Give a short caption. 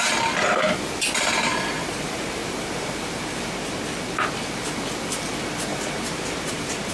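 Metal tweezers and scissors handled while trimming a folded satin petal.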